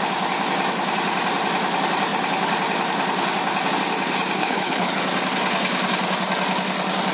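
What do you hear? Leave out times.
Small horizontal single-cylinder diesel engine running steadily under load, driving a belt-driven chopper whose bladed rotor shreds fresh green leaves fed into its hopper. It makes a loud continuous mechanical running noise.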